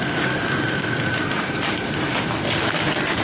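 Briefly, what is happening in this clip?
Burning pile of cut brush and grass crackling, with scattered sharp pops.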